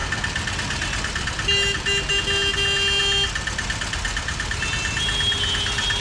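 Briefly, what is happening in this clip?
Road noise from riding in an open auto-rickshaw through dense street traffic, with the three-wheeler running underneath. Vehicle horns honk around it.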